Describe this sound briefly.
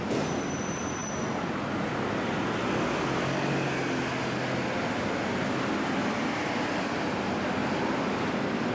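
Steady traffic and road noise of a car moving through city traffic, with no engine note standing out.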